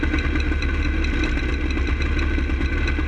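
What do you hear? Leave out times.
Go-kart engine running close to the microphone, with other karts' engines around it, idling steadily.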